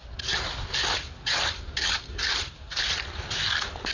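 Small hand clam rake scraping and digging through wet, gritty sand and mud while raking for Manila clams, in short strokes about two a second.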